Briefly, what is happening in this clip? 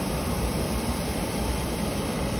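Kice multi-aspirator running: its suction fan and the air rushing through the column and cyclone make a steady noise as a sample of plastic pellets with calcium carbonate dust is fed through for air separation.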